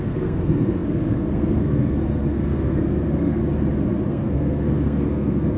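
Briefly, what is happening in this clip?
A car driving at highway speed, heard from inside the cabin: a steady low rumble of engine and tyre noise.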